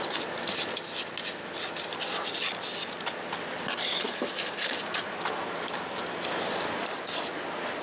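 Pointed steel masonry trowel scraping and spreading wet, fairly runny concrete over the top of a brick chimney: a run of irregular rough scrapes and slaps.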